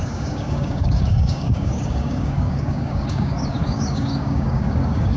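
Small birds chirping and whistling faintly over a steady low rumble, with a few low thumps between about one and two seconds in.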